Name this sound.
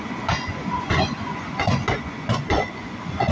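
train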